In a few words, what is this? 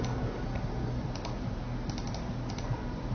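computer mouse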